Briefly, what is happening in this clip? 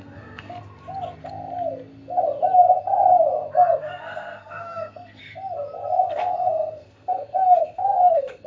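Spotted doves cooing over and over in short phrases, one after another with only brief gaps.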